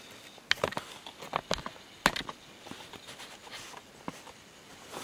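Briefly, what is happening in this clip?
Handling noise: sharp clicks of plastic Lego parts and bursts of rustling as a white paper bag is moved about.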